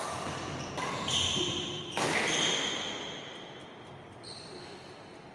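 Badminton rally: three sharp racket hits on the shuttlecock about a second apart, each echoing in a large hall, with shoes squeaking on the wooden court after the second hit; then the rally ends and the hall goes quiet.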